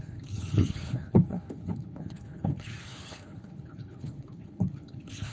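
Water washing and slapping against the hull of a small outrigger boat, in surges about every two and a half seconds, with dull knocks in between.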